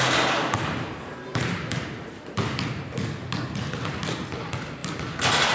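Basketballs bouncing on a gym floor, a run of irregular sharp thuds, over background chatter from people in the gymnasium.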